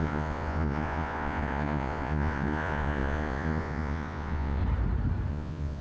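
Wind buffeting the microphone over the steady running noise of a tram moving away along the track, thinning after about four seconds.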